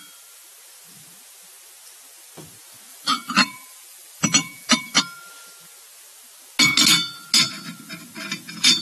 Old tea cups and spoon
Old tea cups